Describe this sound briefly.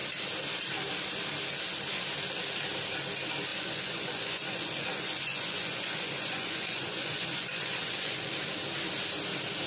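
Sliced onions and beef stir-frying in a steel wok over a gas flame: a steady sizzle, with a metal spatula scraping and now and then clicking against the wok as the food is tossed.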